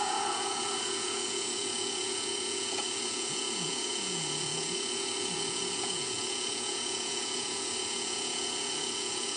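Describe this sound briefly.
Myford Super 7 metal lathe running steadily with a whine while a twist drill in a drill chuck bores into the spinning workpiece.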